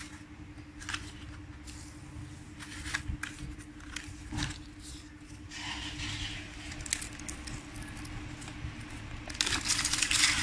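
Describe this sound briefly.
Hands handling and folding a cardboard cockroach trap: scattered clicks and short rustles of stiff card.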